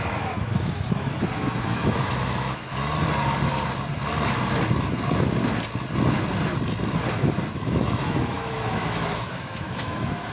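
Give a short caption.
Kubota tractor's diesel engine running under load as its front dozer blade pushes through brush and small trees.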